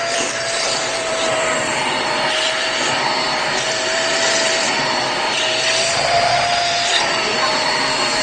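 Deerma DX115C handheld vacuum cleaner running, a steady motor whine over a rush of air as its nozzle sucks at a keyboard wrist rest. Near the end it is switched off and the whine falls in pitch and fades as the motor spins down.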